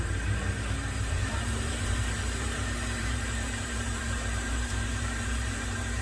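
Hot air rework station blowing steadily over the reballing stencil, an even hiss with a low hum, heating the solder balls onto the chip.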